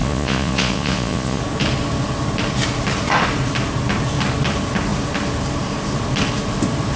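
Chalk writing on a blackboard: a dozen or so short, irregular taps and clicks as the chalk strikes the board, over a faint steady hum in the room.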